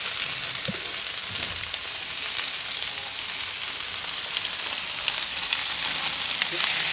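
Meat sizzling on a gas barbecue's grill and hot plate: a steady hiss with small pops. It grows louder near the end as seasoned potato slices go onto the hot plate.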